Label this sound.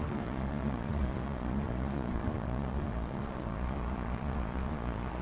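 engine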